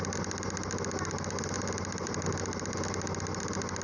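Locomotive engine running steadily, heard from aboard the moving train, with a fast, even pulsing.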